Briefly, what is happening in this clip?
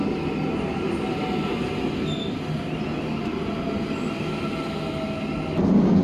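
Cairo Metro train moving along the platform with a steady whine made of several high tones over a rumble.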